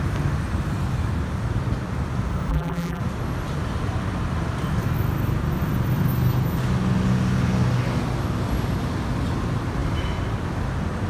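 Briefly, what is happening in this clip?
Boeing 737-800's CFM56-7B jet engines passing overhead at climb power, a steady distant rumble.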